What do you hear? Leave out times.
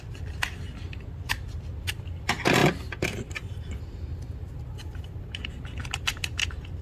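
Small screwdriver turning a screw back into the plastic housing of an electric scooter's key switch, with light scraping ticks and clicks. A few louder knocks come through.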